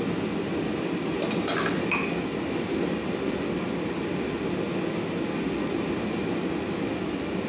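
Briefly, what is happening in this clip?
Steady roar of a gas forge burner, with a few sharp hammer strikes on hot steel at the anvil.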